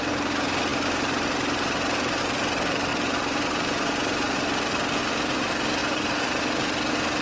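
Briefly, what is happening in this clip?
Tracked snowblower with a four-stroke Mitsubishi engine running steadily under load while its auger and impeller throw snow out of the chute, a dense rushing noise over the engine note.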